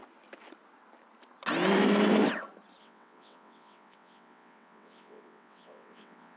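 FPV quadcopter's brushless motors spinning up in a short whining burst of about a second, rising in pitch at the start and then cutting off, while the quad stays on the ground. Faint bird chirps continue afterwards.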